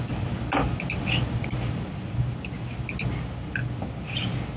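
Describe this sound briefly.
Irregular sharp clicks of a computer mouse and keyboard being worked, sometimes in quick runs of several.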